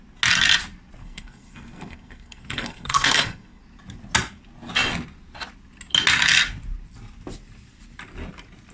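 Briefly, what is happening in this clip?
Hard plastic Lego Duplo bricks and truck parts clicking and clattering as they are handled and snapped together, in irregular sharp clicks with a few louder knocks.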